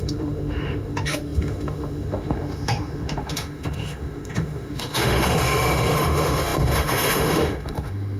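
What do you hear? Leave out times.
Bamboo skewers of marinated chicken being handled and laid on a griddle pan, making scattered light clicks and taps.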